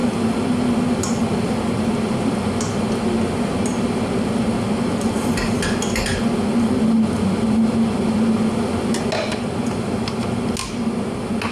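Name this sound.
pot and pan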